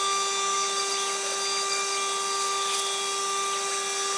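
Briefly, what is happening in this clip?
CNC router spindle cutting a solid-surface sheet: a steady whine from the spindle with the hiss of the bit running through the material.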